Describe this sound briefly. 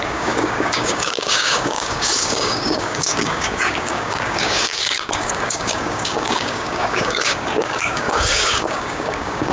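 Close-up sounds of people eating cooked chicken with their hands: biting and chewing, with irregular sharp clicks and smacks.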